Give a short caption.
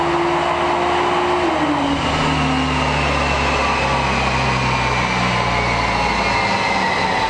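Nissan GT-R's twin-turbo V6 doing a power run on a rolling-road dyno.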